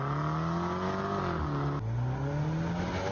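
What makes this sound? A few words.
car exhaust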